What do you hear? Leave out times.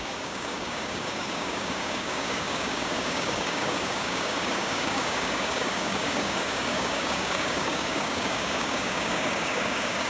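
Small waterfall pouring over rocks into a pool.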